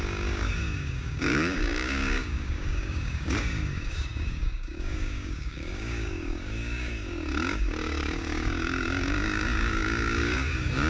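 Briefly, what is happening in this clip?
A 450cc four-stroke motocross bike's engine revs up and down repeatedly under race throttle over a heavy low rumble.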